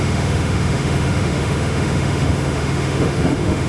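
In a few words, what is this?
boat engine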